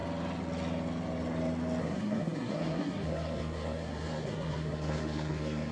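Small propeller airplane flying very close overhead, its engine and propeller making a loud, steady drone.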